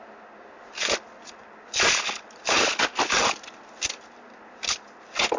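Short bursts of rustling and crinkling as paper and plastic wrapper trash is picked up off a cluttered floor, about seven in all, with the loudest near the end.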